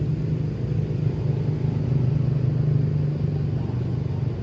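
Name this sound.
vehicle engine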